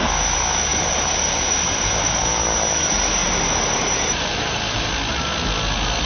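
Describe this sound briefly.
Steady engine drone mixed with a rushing noise, its tone shifting abruptly a few times.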